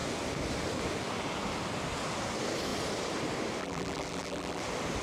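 Waves from Lake Ontario washing onto a sandy beach: a steady surf that swells briefly about halfway through, mixed with wind.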